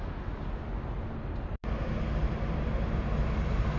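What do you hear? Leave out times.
Diesel engine of a semi tractor-trailer running as the rig passes close by.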